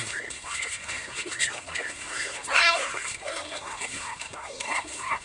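Young puppies squeaking and whimpering while nursing: a string of short, high arched squeaks, with one louder, longer cry about two and a half seconds in.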